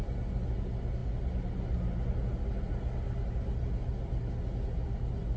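Car engine idling, a steady low rumble heard from inside the cabin while the car waits in line.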